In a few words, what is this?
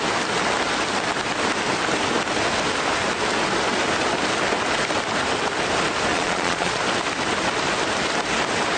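rain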